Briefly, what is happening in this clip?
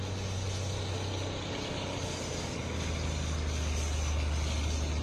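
An engine running steadily with a low drone over a rushing noise.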